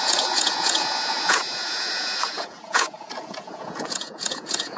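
Video camera's zoom motor whirring steadily for about three seconds as the lens zooms out, followed by a few light clicks.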